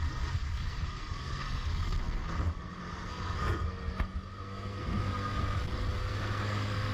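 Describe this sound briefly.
A small boat's motor running steadily while the boat cruises on autopilot.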